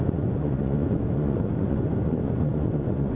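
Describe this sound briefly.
The Pegasus Quantum microlight trike's Rotax 582 two-stroke twin and pusher propeller run steadily at climb power, a loud, even drone mixed with the rush of the open-cockpit airflow.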